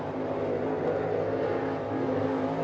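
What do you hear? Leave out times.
Dirt late model race car's V8 engine at racing speed on lap, its note rising and falling through the corners.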